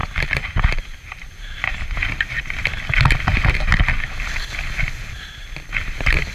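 Skis sliding and turning through soft snow: uneven scraping swishes with scattered clicks and knocks, loudest about three to three and a half seconds in.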